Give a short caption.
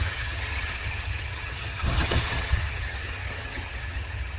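Rushing river water around a kayak running small rapids.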